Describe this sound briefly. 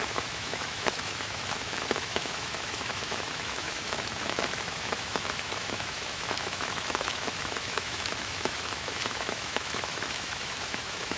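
Steady rain falling, a constant hiss with many individual drops ticking and splashing close by throughout.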